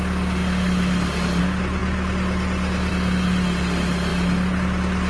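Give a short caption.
Case backhoe's diesel engine running steadily at a constant speed, a low even hum with no change in pitch.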